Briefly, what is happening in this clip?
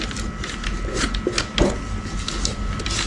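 Scattered light taps, scrapes and soft knocks of thick pancake batter being poured and scraped out onto a parchment-lined thin sheet pan, with a faint steady high tone underneath.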